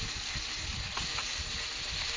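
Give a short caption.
Rubbing and bumping handling noise from a handheld phone being moved, with a few light clicks.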